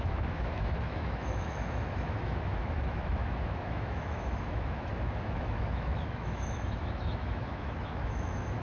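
Steady wind buffeting the microphone with a fluctuating low rumble, with a few faint, brief high chirps over it.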